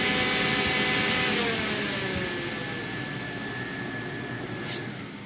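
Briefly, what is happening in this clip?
A motor whine with a rush of air and many steady overtones, holding one pitch.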